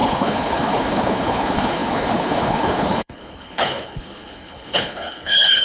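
Floodwater rushing through a street in a steady, loud, even rush that cuts off suddenly about three seconds in. After that it is quieter, with a few sharp knocks and a brief, loud, high-pitched sound near the end.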